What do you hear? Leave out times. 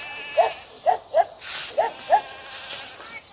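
Crickets chirping in a steady, quick pulse, with a softer trill coming and going, and short pitched calls repeating several times over it.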